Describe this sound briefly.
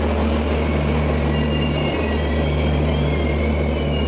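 Express train passing close along a station platform, with a steady low drone and the rumble of coaches.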